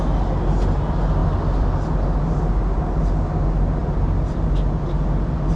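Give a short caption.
Diesel semi-truck engine idling steadily.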